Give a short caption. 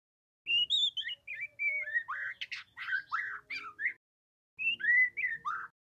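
Juvenile white-rumped shama (murai batu trotol) singing: four short bursts of rapid whistled notes and chattering, with brief silent gaps between them.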